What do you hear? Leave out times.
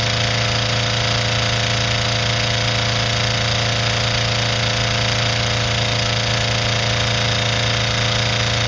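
PM Research No. 7 twin-cylinder model steam engine running very fast on 20 psi of compressed air, a steady rapid mechanical beat. At this pressure it is running a bit hot, faster than its best speed.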